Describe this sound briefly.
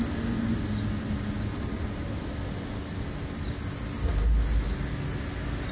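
Outdoor ambience under a stormy sky: a steady low rumble.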